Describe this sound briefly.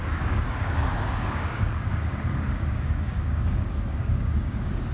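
Freight train rolling past: a steady low rumble of boxcars and a lumber car on the rails.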